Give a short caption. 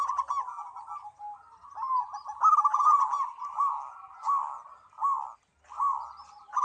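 Several zebra doves (perkutut) calling at once, their rapid stuttering coos overlapping into a busy, near-continuous chorus with only brief gaps.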